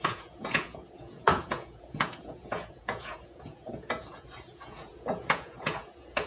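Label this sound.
spoon and pan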